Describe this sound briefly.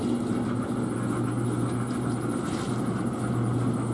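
British Rail Class 11 diesel-electric shunter, with an English Electric six-cylinder engine, running as it moves slowly along the track. Its steady engine hum grows gradually louder as it draws near and comes alongside.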